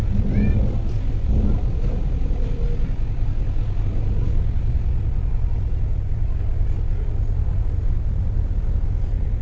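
Wind buffeting the microphone on an open ship's deck at sea: a steady low rumble that flutters in loudness.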